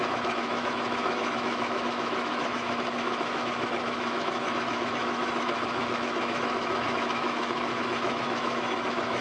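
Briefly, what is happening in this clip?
Metal lathe running steadily with an even hum and a constant tone, its spindle turning a brass workpiece as a half-inch twist drill bores it out.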